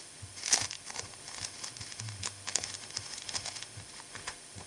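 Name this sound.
card sleeve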